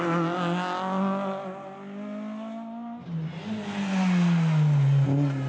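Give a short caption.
Rally car engines at high revs on a tarmac stage, the pitch falling and rising through gear changes.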